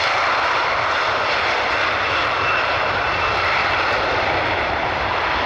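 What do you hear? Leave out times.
Airbus Voyager KC3 tanker's Rolls-Royce Trent 700 turbofan engines spooling up to take-off power.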